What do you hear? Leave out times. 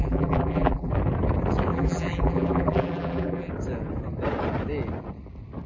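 Wind buffeting the microphone.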